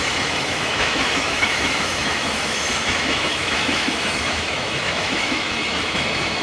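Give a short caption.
Freight train of container flatcars rolling past: a steady rumble of steel wheels on the rails.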